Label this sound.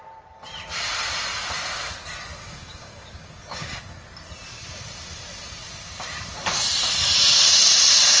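steam locomotive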